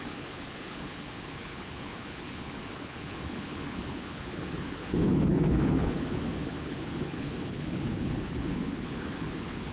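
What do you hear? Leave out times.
Steady heavy rain of a thunderstorm cloudburst.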